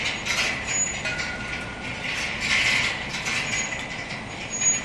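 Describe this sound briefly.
Overhead chain conveyor of a hanging-basket frying line running.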